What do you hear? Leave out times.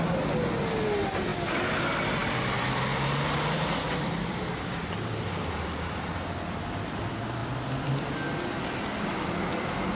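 A motorcade of cars driving past one after another.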